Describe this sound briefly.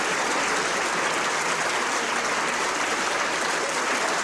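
A live theatre audience applauding steadily, many hands clapping together.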